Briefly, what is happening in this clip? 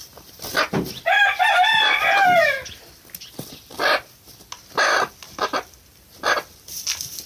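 Chickens clucking softly.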